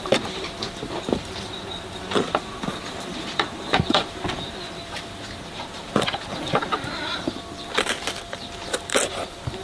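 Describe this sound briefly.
Vegetables being pushed onto a long metal skewer, with scattered crisp clicks and taps.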